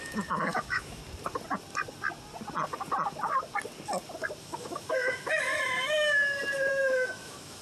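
Farmyard poultry: a run of short calls and clucks, then a rooster crowing once, a single drawn-out call of about two seconds starting about five seconds in that sags slightly in pitch toward its end.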